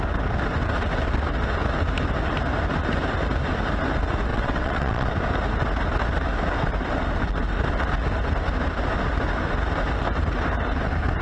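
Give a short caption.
Motorcycle riding at steady speed: a loud, unbroken rush of wind on the microphone mixed with engine and road noise, heavy in the low end, with no change in speed.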